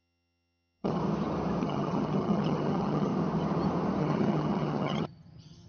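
Jet airliner rolling down the runway after landing, heard from inside the cabin: a loud, steady rush of engine and air noise with a low hum. It starts abruptly after a second of silence and cuts off sharply about four and a half seconds in, leaving only a faint low hum.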